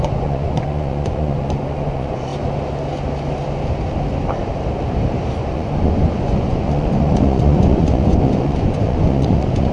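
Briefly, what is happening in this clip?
Wind rumbling on the microphone over beach surf, with scattered faint clicks of wet sand and shell grit being shaken through a metal mesh sand scoop.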